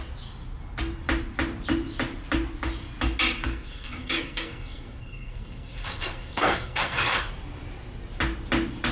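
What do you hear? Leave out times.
Hand tools knocking on metal engine parts.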